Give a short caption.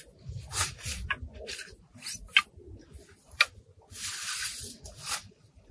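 Conifer boughs rustling and swishing as they are laid and pressed onto a frame of sticks: faint, irregular brushing of needles and twigs.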